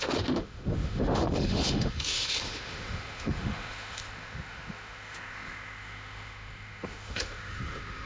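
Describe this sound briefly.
A landing net and a freshly netted fish being handled on a fibreglass boat deck: scattered knocks, clicks and rattles of the net frame and mesh.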